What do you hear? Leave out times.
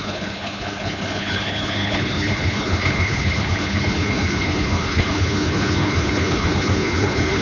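Siemens Siwamat Perfecta SL washing machine speeding up into a spin: the motor's whine rises in pitch and the sound grows louder.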